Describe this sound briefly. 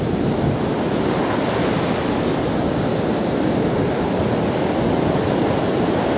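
Ocean surf breaking and washing up a sandy beach, a continuous rushing that swells as waves break, with wind on the microphone.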